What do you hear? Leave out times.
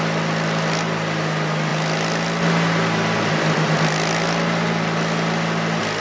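Mighty Mite band sawmill's engine running steadily under load as its band blade cuts a slab off a yellow cedar log.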